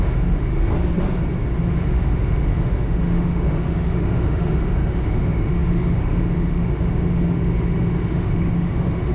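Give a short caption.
Steady rumble and electrical hum inside a TTC Toronto Rocket subway car as it comes into and stands at the station.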